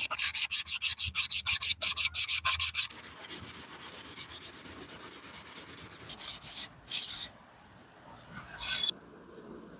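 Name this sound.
abrasive block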